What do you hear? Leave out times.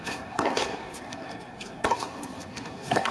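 A tennis ball making sharp knocks, bouncing on the hard court and struck by racket.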